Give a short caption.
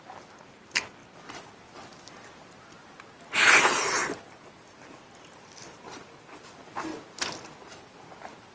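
Close-up mukbang eating sounds: a man chewing mouthfuls of rice and mustard greens eaten by hand, with small wet clicks and smacks.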